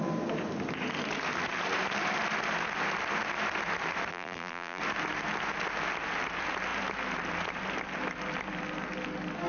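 Audience applauding, building up about a second in and thinning out near the end.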